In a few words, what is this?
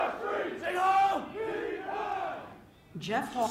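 crowd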